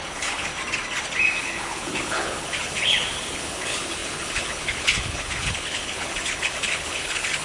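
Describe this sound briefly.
Many birds chirping and calling in the dawn chorus: a steady scatter of short high chirps and clicks, with now and then a lower call.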